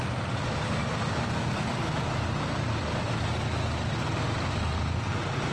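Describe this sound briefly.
Riding a motor scooter in town traffic: steady engine and road noise with the hum of surrounding vehicles. A vehicle horn ends just as the sound begins.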